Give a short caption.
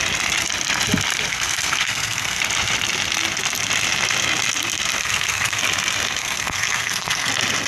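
Burning log garden house crackling: a steady hiss full of small snaps and pops.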